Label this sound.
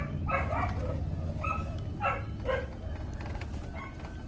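dog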